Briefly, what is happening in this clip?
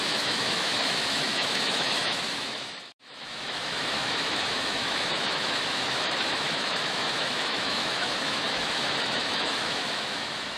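Steady rain falling, heard as an even hiss in three takes through different microphones, a phone's built-in mic and a BOYA BY-MM1 cardioid mic. Each take cuts off abruptly.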